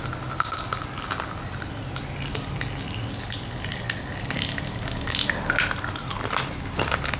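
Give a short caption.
Popping candy crackling and snapping in a mouth: many sharp little pops scattered throughout, mixed with mouth and lip sounds.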